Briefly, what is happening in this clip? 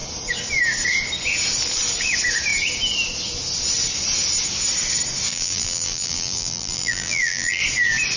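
Steady, high-pitched insect chorus.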